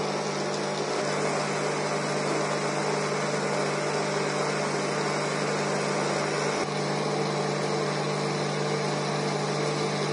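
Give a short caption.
Induction cooktop running with a steady electrical and fan hum, under a lidded pot of water and drumsticks simmering.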